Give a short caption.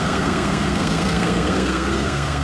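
Street traffic: a motor vehicle's engine running with a steady low hum.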